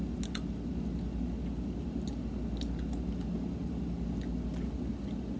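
A child chewing candy with the mouth closed: scattered faint wet clicks and smacks, over a steady low background rumble.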